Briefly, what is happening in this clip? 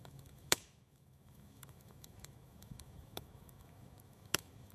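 Small campfire of sticks and twigs crackling, with sharp, irregular pops of burning wood, a few of them much louder than the rest.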